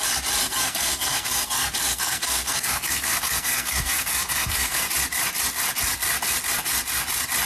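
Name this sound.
scrubbing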